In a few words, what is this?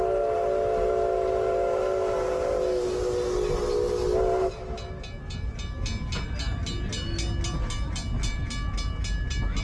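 steam whistle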